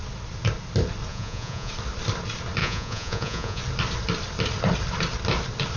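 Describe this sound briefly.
Hands rolling pieces of yeast dough into balls on an oiled wooden tabletop.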